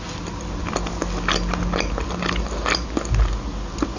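A person chewing a mouthful of pasta shells in cream sauce, heard as a string of short, irregular mouth clicks.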